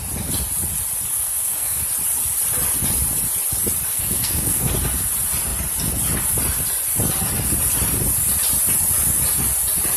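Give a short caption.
Heavy rain pouring steadily in a storm.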